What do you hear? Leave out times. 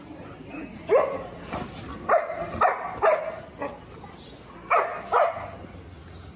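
Dog barking at another dog in short, sharp barks: about six of them.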